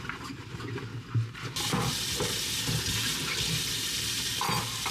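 Water running from a kitchen tap into a sink, with a few short knocks. The water gets louder about two seconds in and cuts off suddenly at the end.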